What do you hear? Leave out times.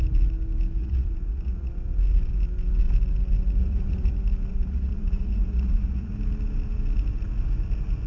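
Turbocharged Mazda Miata's four-cylinder engine heard from inside the cabin under hard driving on track, its pitch climbing in pulls and dropping for shifts and braking, over heavy low road and wind rumble.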